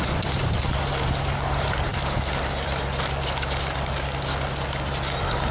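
Hoofbeats of a horse trotting on grass: a run of soft, irregular hoof strikes over a steady low rumble.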